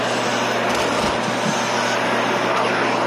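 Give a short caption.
A National 'Powerful & Compact' canister vacuum cleaner runs steadily as its floor head is pushed over carpet.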